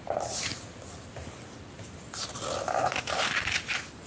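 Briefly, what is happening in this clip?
Paper pages of a book being handled and turned by hand, in three spells of crackly rustling.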